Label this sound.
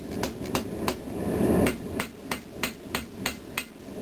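hammer on anvil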